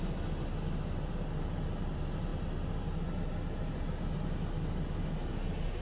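MAN TGS truck's diesel engine idling steadily at about 750 rpm, heard inside the cab as a low hum, with the air-conditioning blower blowing on a high setting.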